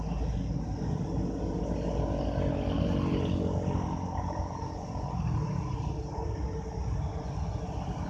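Steady wind rumble on the microphone, with the hum of a distant motor vehicle's engine swelling and fading between about two and five seconds in.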